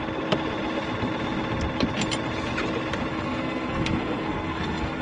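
Boat motor running with a steady, even hum, with a few light clicks and knocks from gear in the boat.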